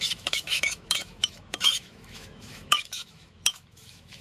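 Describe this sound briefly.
A metal spoon stirring sliced lemongrass and sauce in a black ceramic pot, clinking and scraping against the pot at irregular intervals.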